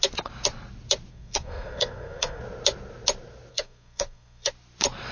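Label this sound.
clock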